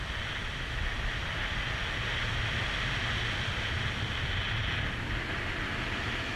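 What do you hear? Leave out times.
Wind buffeting the microphone of a paraglider's head-mounted camera in flight: a steady low rumble and rush of airflow.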